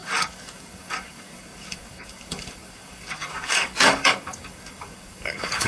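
Plastic Molex power connectors and their wires handled by hand: a few faint rattles and knocks, with one sharp plastic click about four seconds in.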